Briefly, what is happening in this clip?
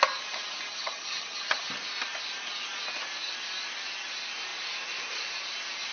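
Scattered sharp clicks and knocks of a Henglong M1A2 Abrams RC tank's turret shell and cover being handled and fitted together over the wiring, over a steady hiss.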